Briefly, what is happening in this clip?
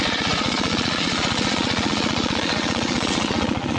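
Homemade engine-driven circular saw bench ripping a long, very old mahogany beam: the engine runs steadily under load with a fast, even pulse while the blade cuts through the wood.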